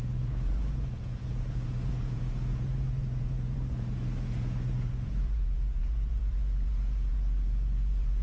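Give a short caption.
A tour boat's engine runs with a loud, steady low rumble, heard from the bow deck.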